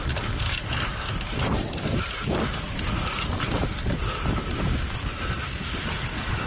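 Wind buffeting the microphone of a cyclocross bike's onboard camera, over a steady low rumble. Frequent sharp rattles and knocks come from the bike jolting across rough grassy ground.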